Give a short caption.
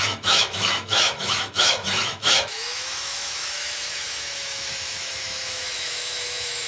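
Hand tools working a steel buckle frame held in a vise.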